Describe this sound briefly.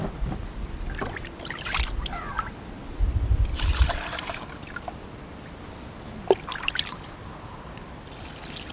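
Hands working among plastic bait tubs and tackle on an angler's side tray.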